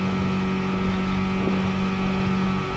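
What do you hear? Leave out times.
Mercury outboard motor running.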